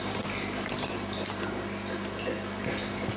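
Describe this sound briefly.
Aquarium water trickling and dripping over the steady low hum of a filter pump.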